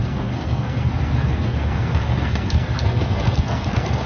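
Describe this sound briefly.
O scale model train running past on the layout track: a steady low rumble of the wheels and motor.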